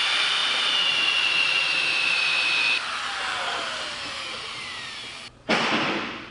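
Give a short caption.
Power drill in a drill guide boring down into thick yellow cedar bulwark timber.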